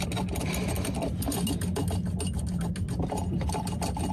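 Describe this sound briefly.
Rapid ratcheting clicks of a small socket wrench tightening the cover of a generator's raw-water sea strainer, over a steady low hum.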